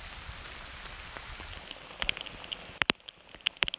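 Heavy rain falling on a lake's surface, a steady hiss. From about two seconds in, several sharp taps of drops strike close by.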